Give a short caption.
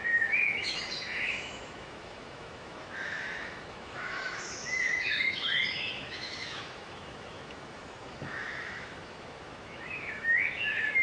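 Songbirds singing: a string of short, varied whistled phrases one after another.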